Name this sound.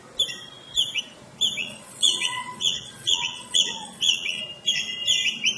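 squirrel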